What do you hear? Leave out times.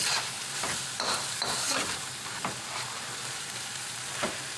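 Spaghetti with eel and onion frying in a hot wok: a steady sizzle under the clicks and scrapes of metal tongs stirring and tossing the noodles against the pan.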